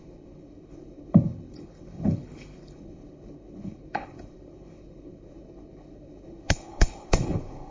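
Water dripping and plopping as a cupful of water is poured from a plastic measuring cup into a steel saucepan of flour. Near the end come three sharp clacks close together, as the cup is put down.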